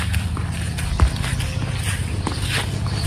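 Footsteps of a person walking on a grass lawn, light regular steps about two a second, over a steady low rumble, with one sharper click a little under a second in.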